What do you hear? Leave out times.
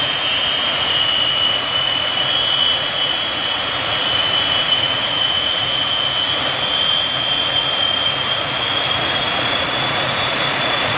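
Shockwave jet truck's three jet engines running at the starting line with a loud, steady high whine.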